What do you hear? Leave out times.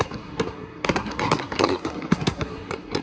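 Fireworks display: a continuous barrage of aerial shell bursts and crackling.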